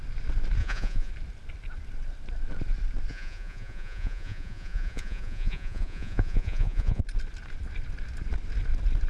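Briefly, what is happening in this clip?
Mountain bike riding a rough dirt trail, heard from a camera on the bike.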